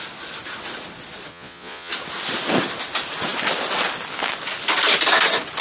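Pet rats moving about a wire cage: irregular scratchy clicks and rustles of claws on the wire bars and in the bedding. The sounds grow busier and louder from about halfway in.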